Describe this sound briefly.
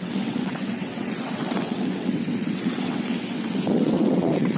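Small sea waves washing onto a shell-and-sand beach, with wind on the microphone.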